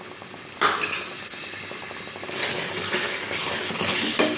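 Paneer gravy sizzling gently in a kadhai as freshly added cream is stirred through it with a wooden spatula, with a few sharp clinks about a second in.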